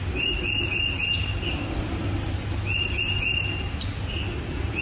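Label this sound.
songbird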